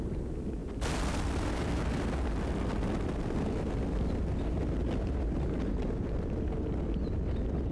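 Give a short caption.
A thunderstorm: steady rain over a low rumble.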